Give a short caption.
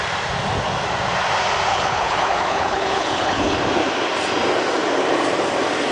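Airbus A330-300 jet engines running at taxi power as the airliner rolls toward the runway: a steady, continuous engine noise with faint tones that shift slightly.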